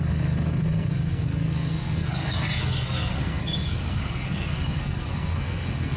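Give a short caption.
Outdoor ambience: a steady low rumble.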